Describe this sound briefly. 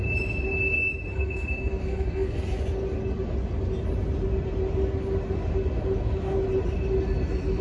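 Loaded CSX stone-train hopper cars rolling past with a steady low rumble.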